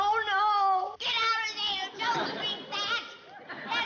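Wordless human voices: a single wavering vocal cry for about the first second, then a babble of several voices overlapping.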